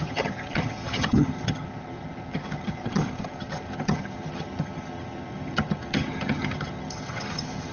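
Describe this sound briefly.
Irregular plastic clicks and knocks as a new plastic windshield cowl on a BMW E36 M3 sedan is handled and its fasteners are pressed down into their grommets.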